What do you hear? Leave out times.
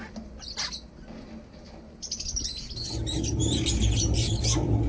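A flock of small aviary birds (budgerigars, lovebirds and finches) chirping and chattering without pause.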